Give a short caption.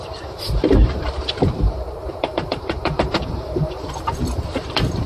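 Scattered metallic clinks, taps and knocks of hand tools and engine parts being handled on an outboard powerhead.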